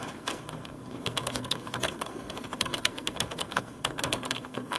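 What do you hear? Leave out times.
Typing on a computer keyboard: a few single key presses.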